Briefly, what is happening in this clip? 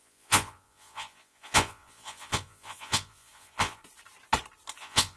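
Plastic Tamiya DT-01 RC buggy being pressed down and bounced on its suspension against a tabletop.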